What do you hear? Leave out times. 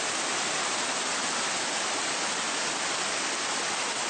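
Small waterfalls and cascades of a river gorge, white water rushing steadily over rock ledges.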